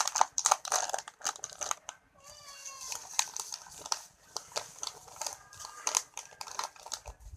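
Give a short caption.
Foil instant-coffee sachet crinkling in the hands.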